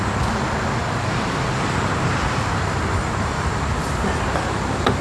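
Steady low rumble of road traffic, with two sharp clicks near the end.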